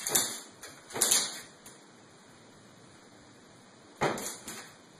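Bearded dragon's claws scratching and scrabbling against mirror glass in a few short, sudden bouts.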